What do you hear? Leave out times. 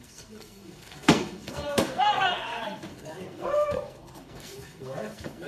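Practice swords striking shields in sparring: a few sharp knocks.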